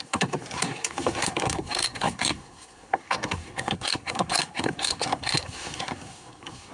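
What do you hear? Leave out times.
Socket ratchet clicking rapidly in several bursts as the glovebox mounting screws are turned.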